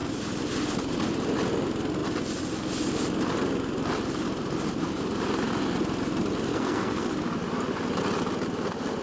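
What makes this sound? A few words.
snow machine engine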